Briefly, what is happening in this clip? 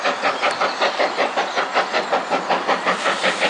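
GNR Class N2 0-6-2T steam tank locomotive chuffing steadily as it pulls a train away, a fast even run of exhaust beats.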